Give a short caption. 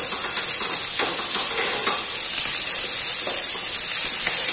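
Sliced onions, green chillies, ginger and garlic sizzling in hot oil in a pan, stirred with a wooden spatula that scrapes against the pan.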